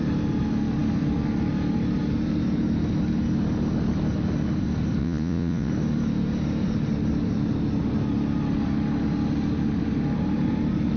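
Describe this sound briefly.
Kawasaki KFX 700 ATV's V-twin engine running steadily while riding.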